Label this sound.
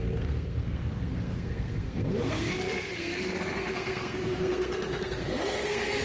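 motorcycle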